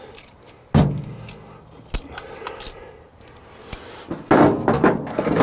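Metal clinks and rattles of a ratchet and spark-plug socket as a spark plug is worked out of a Ford F100's V8. There is a sharp clink about a second in and a few light ticks, then a louder rattling scrape past the middle.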